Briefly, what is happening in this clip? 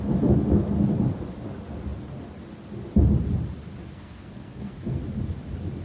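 Torrential rain falling steadily with thunder.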